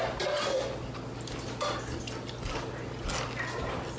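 A brief voice sound at the start, then faint eating sounds: a few small clicks and quiet chewing as food is eaten by hand.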